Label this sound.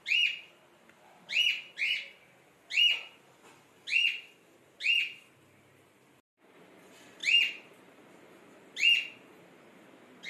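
bird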